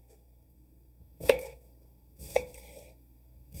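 Kitchen knife slicing through a cucumber onto a wooden cutting board: two sharp cuts about a second apart, the first the loudest, with a third cut starting near the end.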